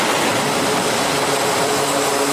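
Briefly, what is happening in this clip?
F/A-18 fighter jet engines running on a carrier flight deck: a steady whine over a rushing roar.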